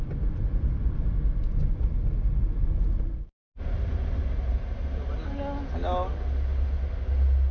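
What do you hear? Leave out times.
Low engine and road rumble inside the cab of a 1995 Piaggio Porter minivan as it drives.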